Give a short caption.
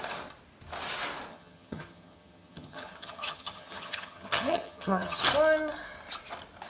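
Cardstock papercraft pieces being handled and adjusted by hand: rustling with many light clicks and taps, and a few short rising squeaks as paper surfaces rub.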